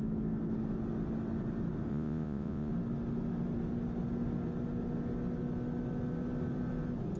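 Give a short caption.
Porsche 718 Cayman GTS engine under way at high speed, heard from inside the cabin over wind and road noise.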